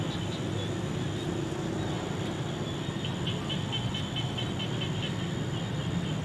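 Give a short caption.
Outdoor ambience: a steady low rumble.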